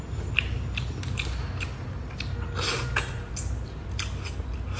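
Close-up eating sounds: a person chewing and sucking meat from roasted shellfish, with irregular wet smacks and small clicks.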